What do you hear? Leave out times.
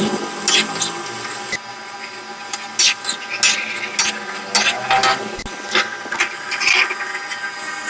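Wheat-flour gulab jamun dough balls deep-frying in hot oil in a wok.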